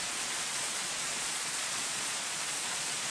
Waterfall/Cascade sounds
This is the sound of a 8 meter waterfall, cascade that is that big but with a high flow of water.
creek, field-recording, nature, stream